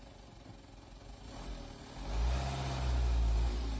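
Mitsubishi Canter truck's diesel engine idling, then revved hard about two seconds in and held at high revs as the loaded palm-fruit truck strains to climb out of a muddy rut.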